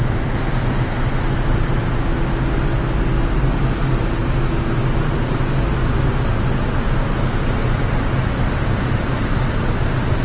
while strolling around in the Melje industrial area, i accidentally entered a private company's property. after a minute of recording the noise of an exhaust or ventilation, a guard came and threw me out.
(SD702 DPA4060)